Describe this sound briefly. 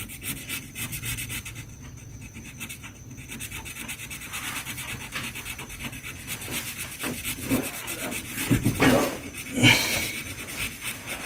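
Blue colouring pencils scribbling on a colouring book page, a faint steady scratching of pencil on paper.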